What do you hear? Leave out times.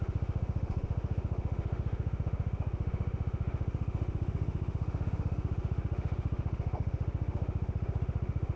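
Bajaj Dominar 400 motorcycle, a single-cylinder engine, running steadily at low speed while riding down a rough, rocky off-road track, with a continuous low rumble. One brief sharp rattle comes late on.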